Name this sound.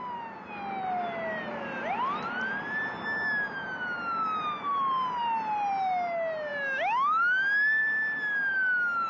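police siren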